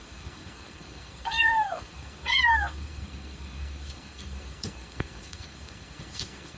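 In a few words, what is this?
kitten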